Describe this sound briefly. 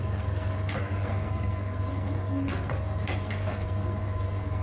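Light kitchen sounds during cooking: scattered soft clicks and taps and faint liquid sounds over a steady low hum.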